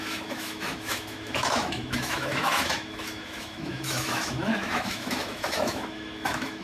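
Styrodur foam boards being handled and laid down: scraping, rubbing and knocking of rigid foam against foam and the baseboard, with two louder scrapes about two and three seconds in. A faint steady hum runs underneath.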